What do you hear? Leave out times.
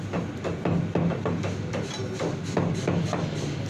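Butcher's meat cleaver chopping lamb on a thick wooden stump block.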